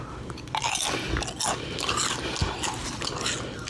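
A person chewing crisp plain potato chips, with irregular crunches starting just under a second in.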